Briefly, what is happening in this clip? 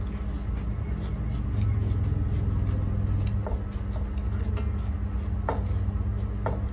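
Hand-eating sounds: fingers squishing and mixing rice and curry on steel plates, with chewing and scattered small clicks and smacks, over a steady low hum.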